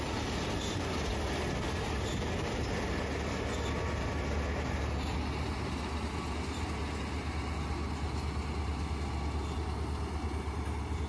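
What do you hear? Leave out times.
Preet 987 combine harvester running while it cuts soybeans: a steady, loud machine noise over a deep engine hum.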